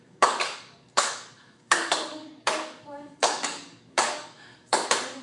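Hands clapping to a steady beat, about one clap every three-quarters of a second, with a quick double clap twice.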